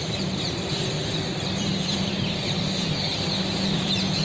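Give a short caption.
A flock of parrots calling together in a tree: a dense, steady chatter of many overlapping short, high squawks, over a steady low hum.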